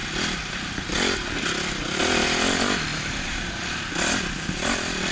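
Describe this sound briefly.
Dirt bike engine running hard, revving up and down repeatedly as the throttle opens and closes.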